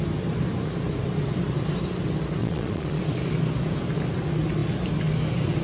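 Steady low mechanical hum, like a motor running in the distance, with two brief high chirps, one about one and a half seconds in and one near the end.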